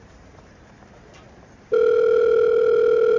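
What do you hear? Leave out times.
Telephone ringback tone heard on the caller's line.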